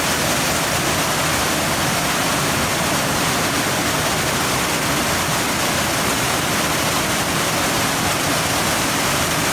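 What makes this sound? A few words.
waterfall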